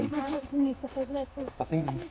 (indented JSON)
{
  "title": "Walk Three: Efford Manor House",
  "date": "2010-10-04 16:34:00",
  "latitude": "50.39",
  "longitude": "-4.11",
  "altitude": "72",
  "timezone": "Europe/London"
}